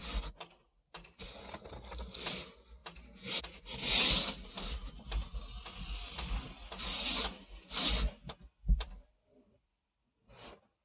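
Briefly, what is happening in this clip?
Ice being scraped off a car's iced-over window glass: irregular runs of scraping strokes.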